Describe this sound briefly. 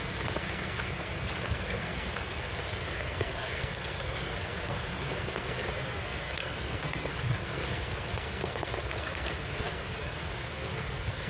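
Steady rain falling, an even hiss with irregular sharp ticks scattered through it.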